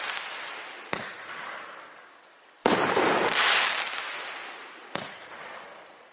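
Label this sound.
fireworks cake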